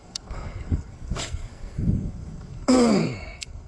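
A man's loud sigh, falling in pitch, about three seconds in, over the low rumble of wind on the microphone.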